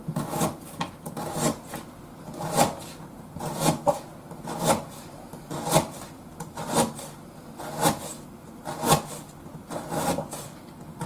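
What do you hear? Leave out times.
Kitchen knife chopping vegetables on a plastic cutting board.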